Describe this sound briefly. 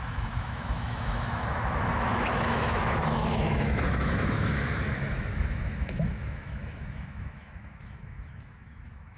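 Fishing line hissing off a carp rod's reel spool during a long cast.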